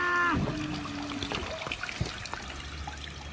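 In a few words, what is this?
cow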